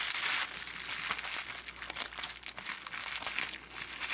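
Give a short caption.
Plastic bubble wrap crinkling and rustling with sharp crackles as a wrapped item is pulled out and unwrapped by hand.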